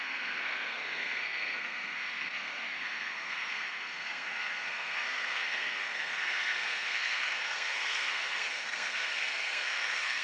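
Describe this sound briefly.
Cessna Citation XLS business jet's twin turbofan engines whining loudly as it arrives to land. The sound holds steady and loud.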